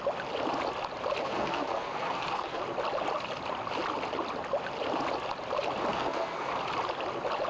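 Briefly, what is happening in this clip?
Small lake waves lapping and washing against a rocky shore in a steady, irregular splashing.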